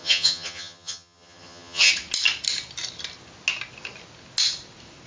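Hand-held PVC pipe cutters snipping through a short piece of 3/4-inch PVC pipe lengthwise. The blade gives a series of sharp, uneven clicks and snips, with a short quiet pause about half a second in.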